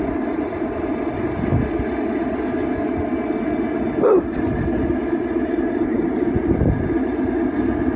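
Garden-scale model train with diesel locomotives running on outdoor track, giving a steady engine-like hum. One brief loud sound cuts in about three and a half seconds in.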